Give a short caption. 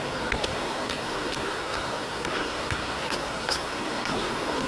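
Pestle pounding in a stone mortar.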